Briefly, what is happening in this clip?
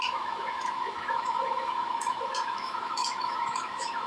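Kitchen scissors snipping through a yellow padded mailer.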